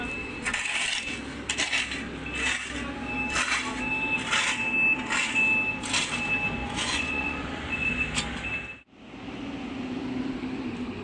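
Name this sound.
shovel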